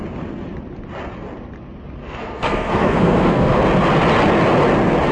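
Steady rushing roar of the erupting Fagradalsfjall volcanic vent as it fountains lava. It surges louder about two and a half seconds in.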